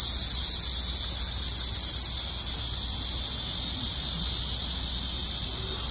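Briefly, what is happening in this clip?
Cicadas buzzing loudly and steadily in a high, hissing drone.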